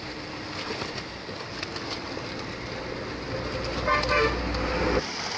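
Fish splashing and thrashing in a seine net being drawn in through shallow pond water. About four seconds in comes a short, loud two-pulse toot, the loudest sound here.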